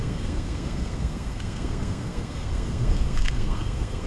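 Steady low rumble with a quick run of sharp metallic clicks about three seconds in, as pliers work the hooks of a plug lure free from a caught fish's mouth.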